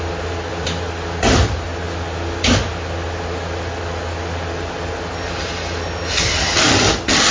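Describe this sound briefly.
Cordless drill driving screws into a canoe gunwale: two short blips of the motor.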